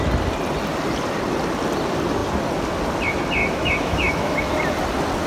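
Steady rush of river water flowing around boulders at the river's edge. A little past halfway a bird gives a quick run of about five high chirps.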